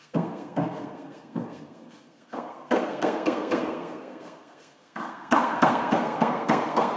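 Hammer blows on the sheet-metal rear fender of a Mitsubishi L200 pickup during panel beating: a few single strikes, then two quick runs of ringing metallic blows.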